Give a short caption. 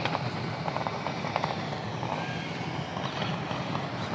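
Electric inline skates with hub motors rolling on a paved path.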